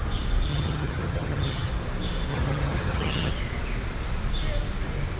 Temple of Confucius, Changhua City - Inside the temple
Inside the temple, Bird call, Traffic sound, Navigation